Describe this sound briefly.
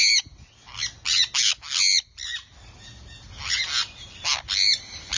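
A flock of sun conures screeching: many short, high-pitched calls in quick runs, with a few brief lulls.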